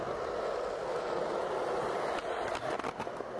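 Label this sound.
skateboard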